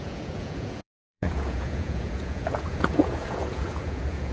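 Steady outdoor hiss that drops out abruptly for a moment about a second in; after the break a low hum joins it, and a few short, sharp sounds come about three seconds in.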